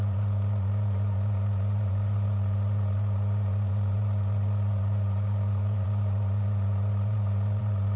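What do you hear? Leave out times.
Electric motor of a bench lubricity (friction) tester running steadily, driving a brass roller under eight weights in the test oil: an unchanging low hum with a fainter higher overtone.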